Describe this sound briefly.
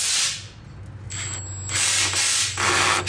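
Cordless brushless drill running in several short bursts as a small bit cuts into the brass plug over a carburetor's fuel mixture screw. The bit is taken slowly so it does not mar the screw beneath.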